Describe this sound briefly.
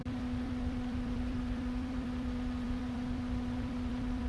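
Noctua NF-A14 industrialPPC-3000 PWM 140 mm fan running on its own: a steady pitched hum over a rush of airflow.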